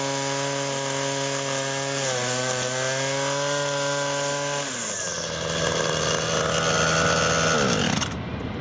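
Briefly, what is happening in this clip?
Gas-powered string trimmer running.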